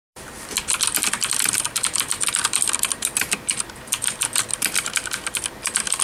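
Typing on a Filco Majestouch Minila Air mechanical keyboard with Cherry MX Blue switches: a quick run of sharp key clicks starting about half a second in, with a brief pause midway, stopping shortly before the end.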